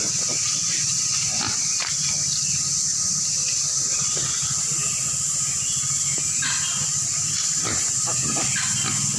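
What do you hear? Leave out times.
A native black sow and her piglets grunting.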